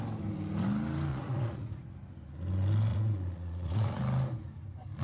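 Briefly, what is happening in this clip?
Mega truck's engine revving hard in repeated bursts, its pitch climbing and falling with each stab of the throttle, in loud surges.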